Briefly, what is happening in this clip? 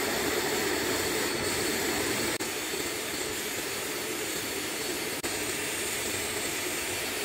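Sandblast gun in a benchtop blast cabinet blowing abrasive media onto the metal parts of an old oil lamp to strip rust and old finish. It makes a steady hiss of compressed air and grit that starts abruptly and holds even throughout.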